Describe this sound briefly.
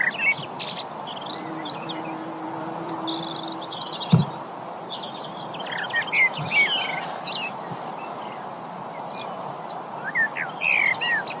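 Several birds singing and calling at once: rapid trills, quick downward chirps and short sweeping phrases overlap throughout, over a steady background hiss.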